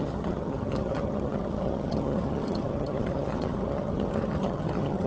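Mitsubishi Lancer Evolution X's turbocharged 2.0-litre four-cylinder engine running at a steady pitch, held at around 3,600 rpm as the car drives through a snowy corner at about 40 km/h, heard from inside the cabin.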